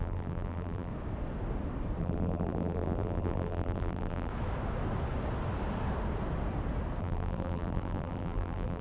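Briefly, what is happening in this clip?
Steady road and engine noise of a car driving in city traffic.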